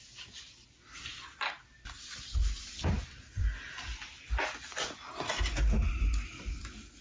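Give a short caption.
Hands working a fabric strip and vinyl piece on a wooden sewing table.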